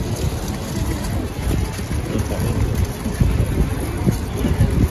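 Wind buffeting the microphone of a handheld camera carried outdoors: a low, uneven rumble that swells in gusts, over faint street ambience.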